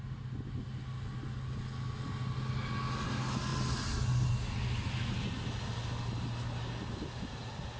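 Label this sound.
freight train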